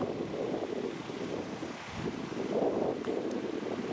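Wind buffeting the microphone, an uneven low gusting noise that swells and eases, strongest about three seconds in.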